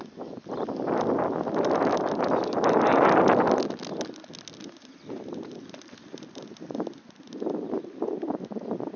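Wind rushing over the microphone of a camera on a moving bike, loudest for a few seconds near the start and then gusting more weakly, with small rattles and knocks from the ride.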